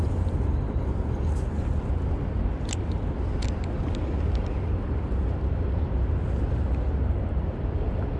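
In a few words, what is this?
ambient rumble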